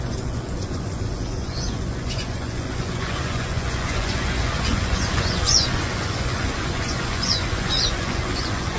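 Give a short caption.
Garden sprinkler spray hissing steadily, with short high bird chirps scattered through.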